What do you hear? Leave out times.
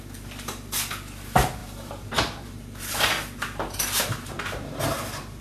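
Scattered knocks and short clatters of kitchen things being moved and set down.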